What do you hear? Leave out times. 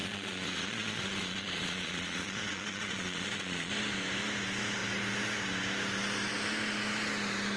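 Case IH light limited super stock pulling tractor's engine under load.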